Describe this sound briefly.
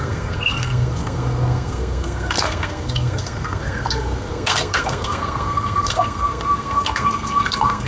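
Water dripping and splashing lightly in a shallow inflatable paddling pool as a child moves a plastic toy through the water among floating plastic balls.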